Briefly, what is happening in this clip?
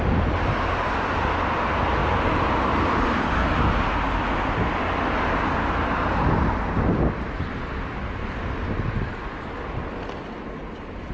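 Street traffic.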